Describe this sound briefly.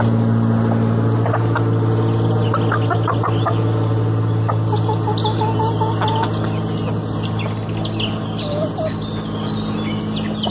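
A flock of hens clucking.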